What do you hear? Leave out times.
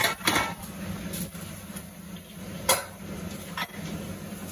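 Kitchen clatter.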